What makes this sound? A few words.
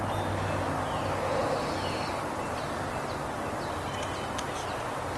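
knife carving wood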